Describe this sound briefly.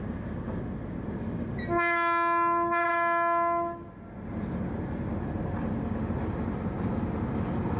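Diesel freight locomotive sounding its horn.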